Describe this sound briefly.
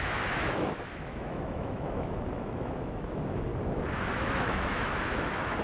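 Airflow rushing over the camera's microphone while gliding under an open tandem parachute canopy.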